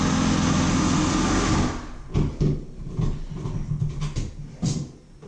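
A steady machine-like hum with a low drone that cuts off abruptly about one and a half seconds in, followed by scattered small clicks and scrapes of a screwdriver and metal cover plate being worked loose from a wall outlet.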